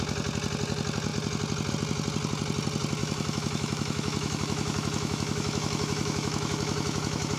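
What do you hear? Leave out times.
Kubota two-wheel walking tractor's single-cylinder diesel engine running steadily with a fast, even chugging pulse.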